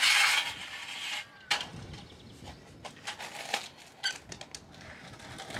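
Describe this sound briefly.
Irregular metallic clicks, rattles and scrapes as a sheathed flexible hose with metal end fittings is handled and worked at by hand.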